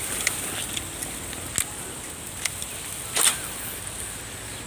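A few sharp clicks, the loudest a little under two seconds in, and a short soft rush of noise about halfway through, over a faint steady high-pitched hiss.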